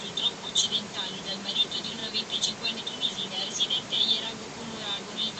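Cicadas chirping in a rapid, uneven run of short high pulses, over a faint low steady hum.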